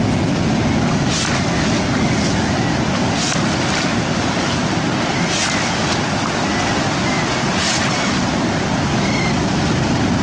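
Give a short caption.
Ocean surf washing up the beach in a steady, dense rush, with wind on the microphone. Scattered brief sharp splashes cut through it.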